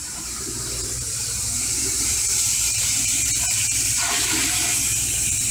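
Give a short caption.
Bathroom sink tap running, filling a metal dog bowl with fresh water.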